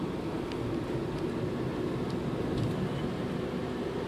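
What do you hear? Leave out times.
Car driving, heard from inside the cabin.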